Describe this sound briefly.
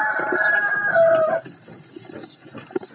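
Goat kids eating grain from a metal bowl, with soft scattered clicks and crunches of feeding.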